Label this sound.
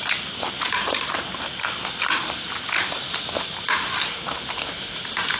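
eating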